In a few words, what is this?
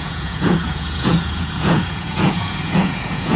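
steam locomotive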